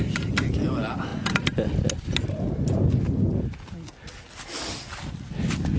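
Wind buffeting the camera microphone: a heavy gusting rumble with sharp crackles, easing off about four seconds in.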